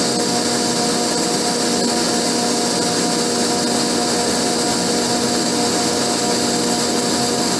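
Abene horizontal milling machine running an arbor-mounted cutter through a slot in a bushing, a steady cutting noise over a constant machine hum.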